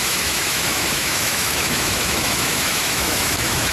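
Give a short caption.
Steady heavy rain falling.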